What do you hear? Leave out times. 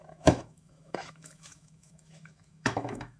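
Thick black glitter slime being cut, giving irregular sticky pops, clicks and crackles.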